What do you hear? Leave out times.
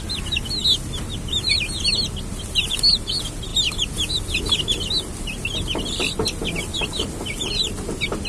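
A brood of domestic chicks peeping continuously, many short high calls that each slide downward, overlapping one another.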